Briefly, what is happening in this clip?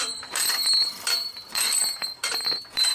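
Metal clicking and clinking from a potato Gatling gun's rotating barrel and cartridge mechanism, with a steady high ringing tone between the clicks.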